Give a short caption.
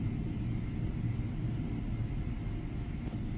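Cabin noise of a Boeing 777-300ER beside its GE90-115B engine while taxiing: a steady rumble with a faint steady whine.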